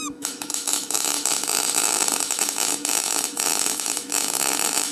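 CO2-shielded MIG welding arc running with the wire feed speed turned too low: an irregular, uneven crackling and sputtering with frequent breaks, starting about half a second in. The wire cannot feed fast enough and burns back each time it touches the plate, throwing spatter instead of a steady arc.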